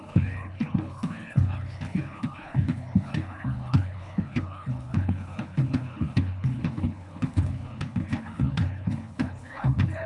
some drumming, singing, speaking landscape from the eve of heathen festival Jore